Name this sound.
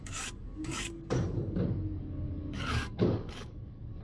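tool scraping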